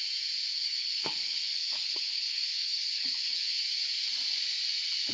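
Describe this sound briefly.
Footsteps and rustling on dry leaf litter, with a few sharp snaps, under a steady high-pitched hiss that is the loudest sound throughout.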